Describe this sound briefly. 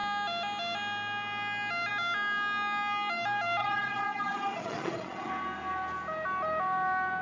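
Italian fire brigade (Vigili del Fuoco) Iveco fire engine approaching and passing with its two-tone siren sounding. It holds the high note with short dips to the lower one.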